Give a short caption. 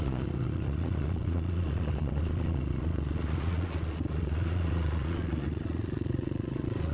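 Motorcycle engine running steadily.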